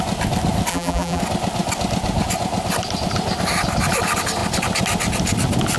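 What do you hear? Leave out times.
Paper instant-noodle cups being cut open with a kitchen knife and handled. The cardboard and a plastic bag give a steady run of small clicks, taps and crinkles, with a few louder knocks.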